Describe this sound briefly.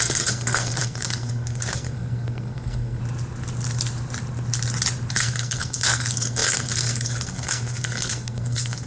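Foil trading-card pack wrapper crinkling and cards rustling as they are handled, in irregular bursts over a steady low hum.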